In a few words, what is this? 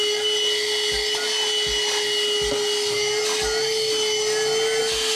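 vacuum cleaner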